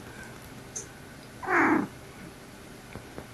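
A sleeping ginger cat gives one short, soft mew that falls in pitch, about halfway through; otherwise near silence.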